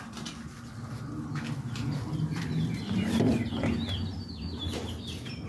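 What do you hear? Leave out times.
Small birds chirping repeatedly over a low steady rumble.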